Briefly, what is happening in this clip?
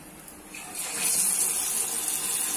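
Batter-coated needlefish deep-frying in hot oil.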